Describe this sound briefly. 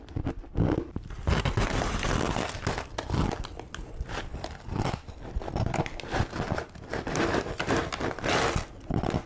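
Crushed ice being bitten and chewed close to the microphone.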